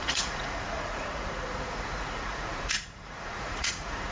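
Glock 44 .22 LR pistol fired twice, about a second apart, each a sharp crack. A smaller crack comes about two and a half seconds before them.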